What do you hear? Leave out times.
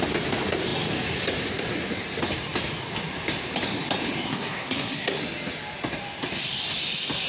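VL82M dual-system electric locomotive running past at the head of a passenger train arriving at a station.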